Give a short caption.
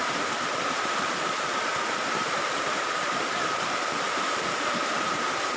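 Heavy downpour: a loud, steady, even hiss of rain with no letup.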